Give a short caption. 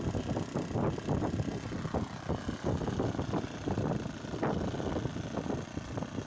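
Model aeroplane engine idling roughly, with wind buffeting the microphone.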